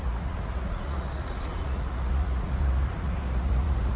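Steady low rumble of outdoor background noise, with a faint hiss about one and a half seconds in.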